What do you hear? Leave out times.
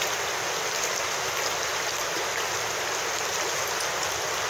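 Steady rush of river water flowing over a shallow, stony bed, with a few faint clicks.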